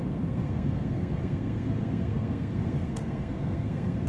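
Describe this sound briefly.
Jet airliner cabin noise on descent: the steady rumble of the turbofan engines and airflow, with a few faint steady engine tones.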